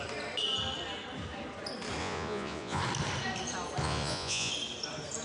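A volleyball being struck in a large echoing gym: one sharp hit about halfway through, the loudest sound, and a weaker hit about a second later. Short high squeaks come near the start and about three-quarters through, with players' voices in the background.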